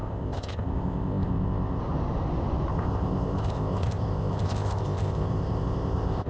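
Steady roar of a whitewater river rushing through the gorge below, with a few brief clicks of climbing hardware on the steel rungs and cable.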